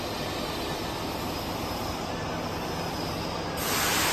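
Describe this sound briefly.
Steady hum and noise of workshop machinery.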